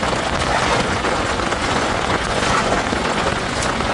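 Steady rain falling on surfaces, an even hiss, with a faint click a little under a second in.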